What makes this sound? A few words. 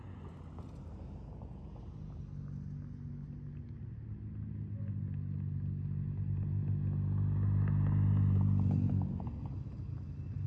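motorcycle engine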